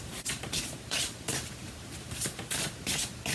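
A deck of angel oracle cards being shuffled by hand: faint, quick slaps and riffles of card on card, about three a second at an uneven pace.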